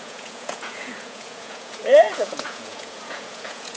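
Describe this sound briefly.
A swarm of wild bees buzzing steadily around their ground nest as it is smoked open for honey.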